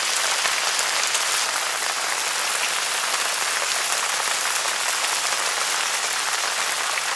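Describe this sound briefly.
Steady rain falling, an even hiss.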